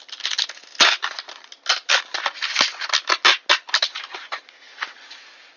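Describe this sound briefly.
Brown cardboard mailer being torn open by hand: irregular bursts of ripping, crinkling paper and cardboard with sharp crackles and clicks, coming in clusters with short pauses.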